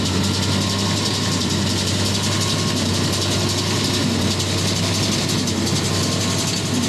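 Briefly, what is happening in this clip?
New Holland T7.210 tractor running steadily under load as it pulls a Massey Ferguson 186 small square baler that is working, baling straw.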